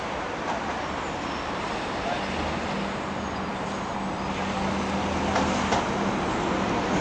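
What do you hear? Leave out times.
Steady city street traffic noise.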